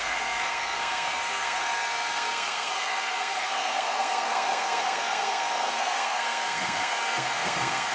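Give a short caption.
Xiaomi Mi Ionic hair dryer (CMJ01LX3) running in its alternating hot-and-cold mode.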